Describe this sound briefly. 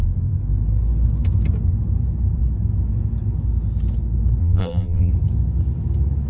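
Road and engine rumble heard from inside a moving car.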